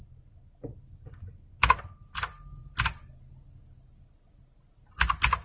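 Computer keyboard keystrokes as a password is typed: single keys pressed about every half second, then a pause and a quick run of keystrokes near the end.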